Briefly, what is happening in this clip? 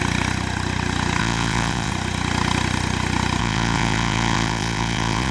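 Tractor diesel engine running steadily as the tractor churns through a flooded paddy field on cage wheels, growing louder as it comes closer.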